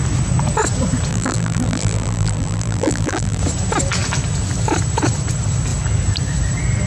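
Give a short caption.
Baby macaque eating rice close to the microphone: about a dozen short, irregular wet smacks and clicks of chewing, clustered in a few quick runs.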